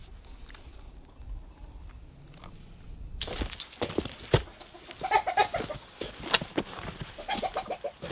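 Domestic hens clucking in short runs of quick notes, starting suddenly about three and a half seconds in after a quiet stretch, with sharp knocks and rustling among them.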